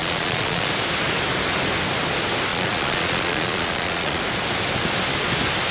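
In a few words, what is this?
waves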